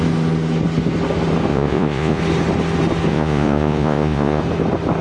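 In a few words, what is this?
tractor engine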